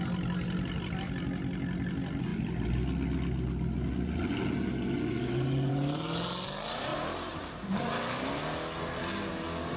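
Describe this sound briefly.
A car engine revving.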